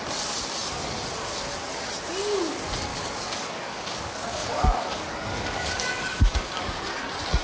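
Steady background hiss of a shopping mall, with a few soft low thumps in the second half as plastic hula hoops drop to the carpeted floor.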